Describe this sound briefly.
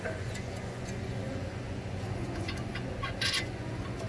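Light metallic clicks and taps as a rear brake caliper bracket and its bolts are worked into place by hand.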